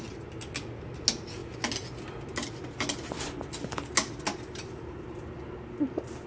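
Irregular crackles and ticks from a freshly lit kindling fire in the feed tube of a rocket mass heater, several a second and uneven in strength.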